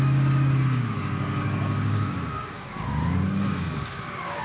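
Side-by-side off-road buggy's engine pulling hard in a deep muddy rut. It drops back after about a second, revs up and down briefly around three seconds in, then settles into a steady run again.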